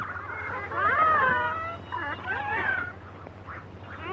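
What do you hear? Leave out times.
Jungle bird and animal calls.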